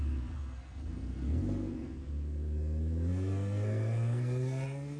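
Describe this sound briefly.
Ford Focus ST's 2.0-litre four-cylinder engine breathing through an aftermarket valved exhaust, revving and accelerating.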